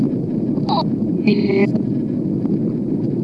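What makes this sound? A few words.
spirit box app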